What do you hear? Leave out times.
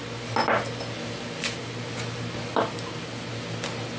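Metal tweezers clinking against a small glass jar as small metal axles and wheels are lifted out and set down. A handful of separate sharp clinks and taps.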